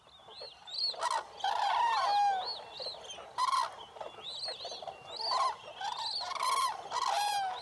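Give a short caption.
Several wild birds calling.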